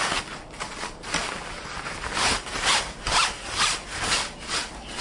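Cloth rod bag rubbing and sliding against a cardboard box as it is handled, in a series of uneven scraping strokes.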